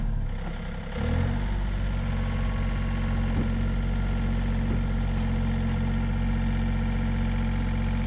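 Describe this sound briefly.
John Deere compact tractor's diesel engine running under load as its front loader pushes a floating dock down the bank.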